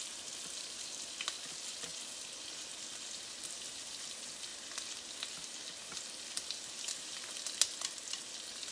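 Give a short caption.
Sliced meat frying on a stovetop griddle: a steady sizzling hiss with scattered pops and crackles.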